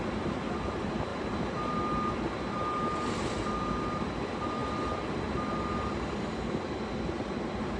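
A vehicle's reversing alarm beeping outside, heard from inside a parked car's cabin. It is a single high beep repeated about once a second, growing louder, about seven beeps in all, and it stops about five and a half seconds in. A steady low rumble and hiss runs under it.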